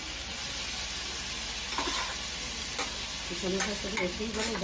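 Steel spoon stirring and scraping through rice in a metal pot, with a few sharp clinks of spoon on pot about three and four seconds in, over a steady sizzle from the frying pan.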